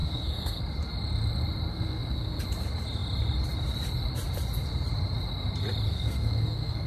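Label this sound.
insects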